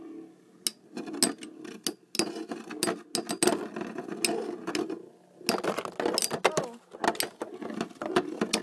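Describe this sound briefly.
Two Beyblade battle tops spinning in a plastic stadium, grinding steadily against the floor and clicking sharply each time they knock into each other.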